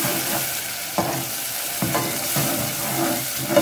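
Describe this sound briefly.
Ground tomato paste sizzling and spitting in hot oil with fried garlic paste.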